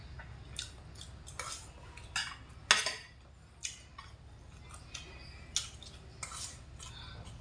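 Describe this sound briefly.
Scattered clinks and clicks of a metal spoon and chopsticks against a stainless steel compartment tray during a meal.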